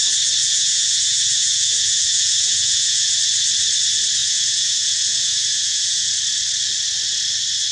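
A dense, steady chorus of insects: a shrill high hum in several layered bands that never lets up. A low rumble runs underneath.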